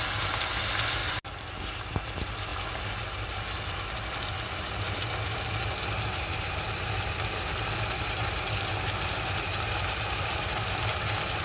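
Beef liver simmering in a spiced onion sauce in a frying pan, with a steady bubbling sizzle and a low hum underneath. The sound breaks off for an instant about one and a half seconds in.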